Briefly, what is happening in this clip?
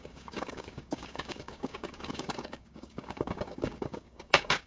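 Old-style Korean metal lunchbox (yangeun dosirak) shaken with its lid on, the rice, egg, sausage and kimchi rattling and thudding inside the tin to mix them together.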